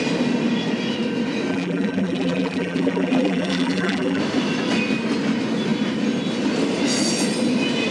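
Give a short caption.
BNSF freight train rolling past at steady speed, its cars' wheels running on the rails in a loud, unbroken rumble.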